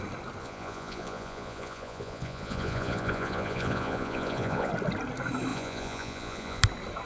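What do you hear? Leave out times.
Scuba diver's exhaled bubbles gurgling out of the regulator, heard through the underwater camera housing.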